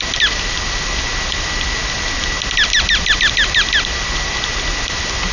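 A small songbird calling: a brief chirp just after the start, then, about two and a half seconds in, a quick series of about eight downslurred chirps.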